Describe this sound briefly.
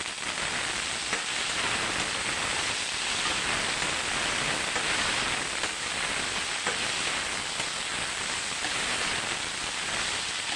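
Okra, shallots and freshly added tomatoes sizzling in hot oil in a non-stick kadai as they are sautéed and stirred with a slotted spatula.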